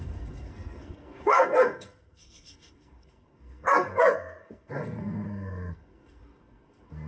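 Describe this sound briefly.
German Shepherd barking in a few loud, separate barks, with long low growls between them, at its own reflection in a mirror.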